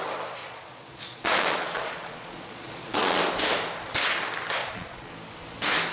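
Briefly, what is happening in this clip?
Rifle fire on a shooting range: dozens of sharp shots at irregular intervals, some in quick succession, each trailing off in an echo.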